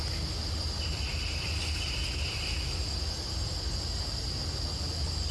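Forest insects droning: a steady high-pitched hum, joined by a second, lower buzzing chorus about a second in that stops about two seconds later and starts again near the end, over a low background rumble.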